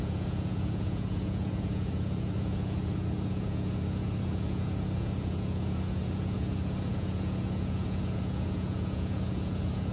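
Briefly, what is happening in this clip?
Steady engine and propeller drone of a small high-wing seaplane in cruise, heard inside the cabin, with a constant low hum.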